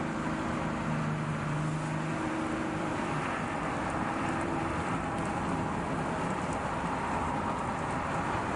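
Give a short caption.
A Ram 2500 heavy-duty pickup's engine and tyres under way on the road, a steady engine hum.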